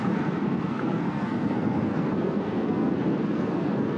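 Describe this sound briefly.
Wind rushing over the camera microphone and road-bike tyres humming on asphalt as the bike picks up speed to racing pace, growing gradually louder.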